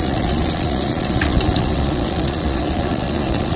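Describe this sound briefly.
Scrambled eggs and sausages frying in two pans on a Coleman two-burner propane camp stove: a steady sizzle over the hiss of the burners.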